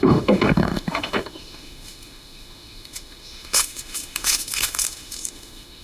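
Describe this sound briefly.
Handling a landed bass aboard a plastic fishing kayak.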